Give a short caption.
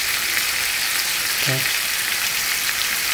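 Chicken thighs and legs frying skin-side down in cooking oil with garlic and ginger in a pan, giving a steady sizzle as they brown.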